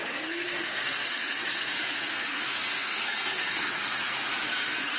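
Modified pulling tractor's engine running at full power during a pull. It makes a loud, steady din that holds without a break.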